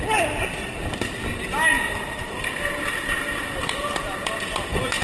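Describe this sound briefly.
Crowd and hall noise around a kickboxing ring.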